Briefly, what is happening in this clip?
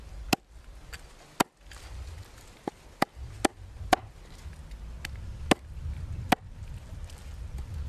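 A cleaver chopping through a snake's body onto a round wooden chopping block.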